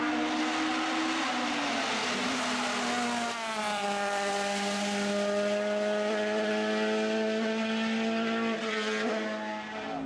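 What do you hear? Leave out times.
Hillclimb race car engines at full throttle, one car after another.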